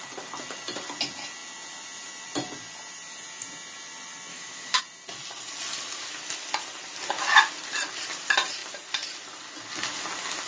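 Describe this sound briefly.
Hot sugar syrup sizzling in a steel pot while orange-coloured boiled rice is tipped in and stirred with a steel ladle, the ladle scraping and clicking against the pot.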